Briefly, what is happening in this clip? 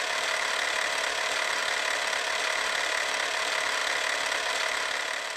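A steady mechanical whirring, rattling noise effect that cuts in suddenly, holds level.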